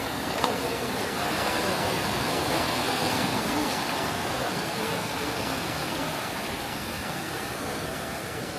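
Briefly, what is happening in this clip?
Surf from a rough sea breaking on a rocky shore.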